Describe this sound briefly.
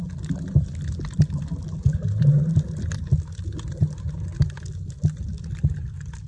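Underwater sound from a submerged phone camera in the sea, after a short splash as it goes in: a muffled low rumble with frequent knocks and bubbly clicks as it moves through the water.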